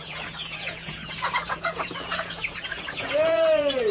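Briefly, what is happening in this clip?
A flock of free-range chickens clucking and calling continuously.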